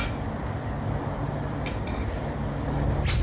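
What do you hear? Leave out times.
Metal tire spoon clinking against a dirt bike wheel rim as the last section of the tire bead is levered on.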